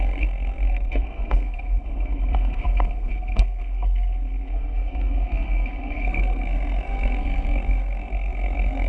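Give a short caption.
Steady wind rumble and road noise on a camera riding on a moving bicycle, with a few sharp clicks or knocks along the way.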